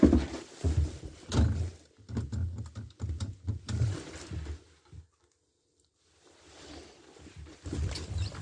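Irregular low thumps, knocks and rustling from a handheld camera being moved and handled inside a small lift booth. The sound drops out completely for about a second and a half midway.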